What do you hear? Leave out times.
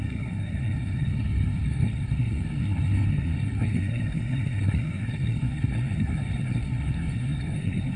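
Underwater scooter's motor and propeller running with a steady low drone, muffled underwater through the GoPro housing.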